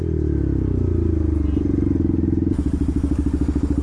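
Single-cylinder 200 cc sport motorcycle engine dropping in revs as the bike slows to a stop, then idling with an even pulsing beat.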